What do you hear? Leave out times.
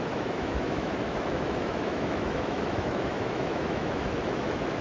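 Heavy rain pouring down as a steady, dense hiss.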